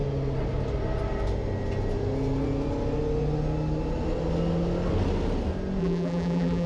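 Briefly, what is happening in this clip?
Mk1 Ford Escort race car's engine at racing speed, heard from inside the stripped cabin.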